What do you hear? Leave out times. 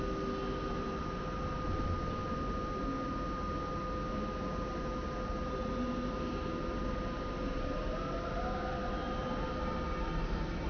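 Berlin S-Bahn electric train pulling out: a steady electric hum.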